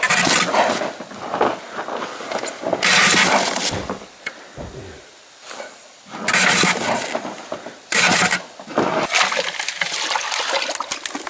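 Short bursts of crunching in packed snow, four louder ones spread through the stretch, with lighter scrapes and ticks in between.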